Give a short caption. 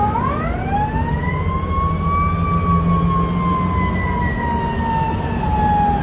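Fire engine siren heard from inside the cab. It winds up quickly.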